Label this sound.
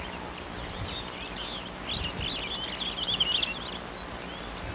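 bird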